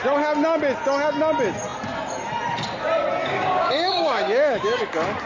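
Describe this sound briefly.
A basketball game in a large gym: a ball dribbling and bouncing on the hardwood court while spectators chatter and call out.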